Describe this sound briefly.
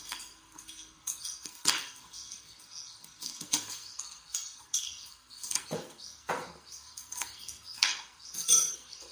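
Kitchen knife cutting a red onion on a plastic cutting board: irregular sharp knocks of the blade striking the board, with runs of quicker, lighter taps in between.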